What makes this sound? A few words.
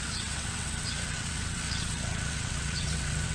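machine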